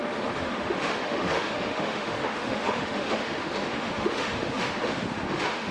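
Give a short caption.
A departing passenger train passing close by.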